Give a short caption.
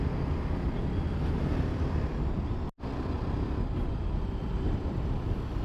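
Sport motorcycle engine running under way, heard from on the bike over steady road rush, its note rising and falling through the bends.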